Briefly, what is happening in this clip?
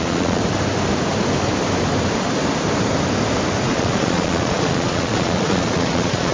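Small mountain waterfall cascading down a rock face: a steady rush of falling water.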